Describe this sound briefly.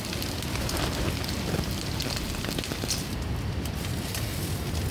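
Bacon and fried eggs sizzling in a frying pan on a gas camping stove, the fat popping and crackling in many small sharp ticks.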